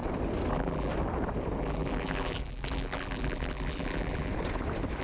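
Wind rushing over the camera microphone as a mountain bike rides a dirt trail, with the tyres and frame rattling over bumps and a sharp knock a little past halfway.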